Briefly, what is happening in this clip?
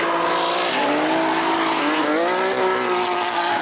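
Drift car engines held at high revs, their pitch rising and falling as the throttle is worked, over the continuous squeal of tyres spinning and sliding on asphalt.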